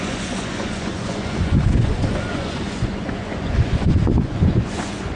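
Wind buffeting an outdoor microphone over a steady hiss, with low rumbling gusts about one and a half seconds in and again for about a second from three and a half seconds in.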